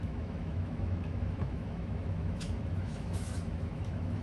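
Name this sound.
chewing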